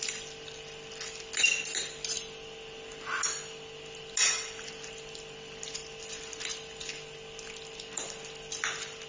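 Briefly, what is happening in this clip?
Two metal forks clinking and scraping against a ceramic plate at irregular intervals as they pull fried haddock fillets apart into shreds, over a steady low hum.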